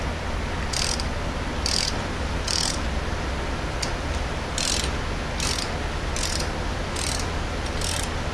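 Ratchet wrench turning a pipe tap into an aluminium transmission case by hand: short bursts of pawl clicking about once a second, over a steady low hum.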